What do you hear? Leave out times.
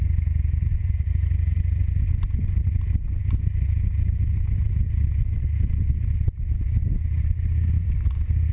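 Motorcycle engine running at road speed with wind rushing over the microphone, a steady low rumble throughout.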